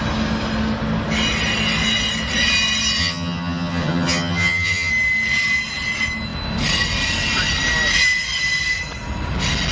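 Norfolk Southern freight train passing close by: the trailing diesel locomotives run with a steady low drone for the first half, then boxcars roll past. High-pitched wheel squeal comes and goes throughout.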